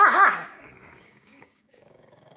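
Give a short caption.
A small dog, a Pekingese, barks in two quick pairs.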